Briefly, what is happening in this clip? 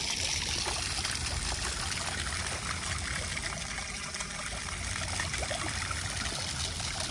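Water from a pedestal fountain splashing and trickling steadily into a shallow pebble-lined basin, with a steady low rumble underneath.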